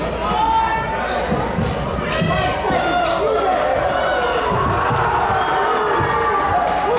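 Basketball being dribbled on a hardwood gym floor during live play, with scattered thuds, alongside players and spectators calling out, echoing in the gym.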